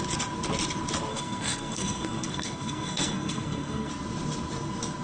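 Handling noise: light clicks and taps as a small ABS plastic piece is held and turned in the fingers, with one sharper click about three seconds in. A steady low hum and a faint steady high tone sit underneath.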